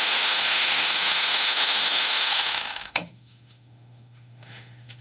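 Power tool spinning out a bolt: a steady hiss for nearly three seconds that tails off, then a single click.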